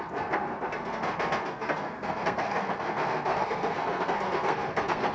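Roller coaster chain lift hauling the Kraken train up the lift hill: a loud, steady, rapid mechanical clatter of chain and clicking anti-rollback dogs.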